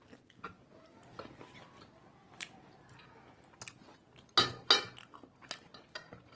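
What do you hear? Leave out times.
Close-up eating sounds of two people biting, crunching and chewing deep-fried samosas: a steady run of small crisp crunches and mouth sounds.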